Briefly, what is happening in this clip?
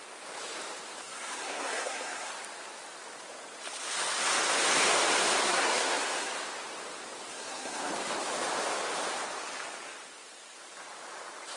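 Ocean surf: waves rolling in and washing back.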